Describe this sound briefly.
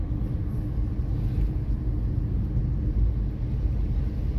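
Renault Triber driving along, a steady low rumble of engine and road noise.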